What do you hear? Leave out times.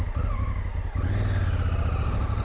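Honda Africa Twin CRF1000L's parallel-twin engine running at low revs as the bike rolls slowly.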